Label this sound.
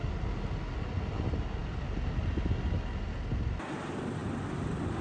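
construction machinery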